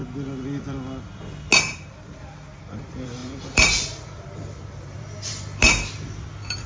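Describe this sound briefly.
Hammer striking steel on an anvil while forging a sword blade.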